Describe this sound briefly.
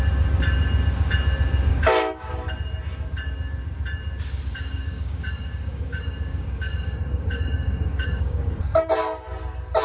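Amtrak GE Genesis diesel locomotive and passenger train passing close by: a heavy, loud rumble of engine and wheels that builds and holds.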